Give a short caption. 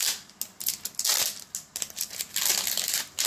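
A Pokémon booster pack's foil wrapper crinkling and crumpling in the hands.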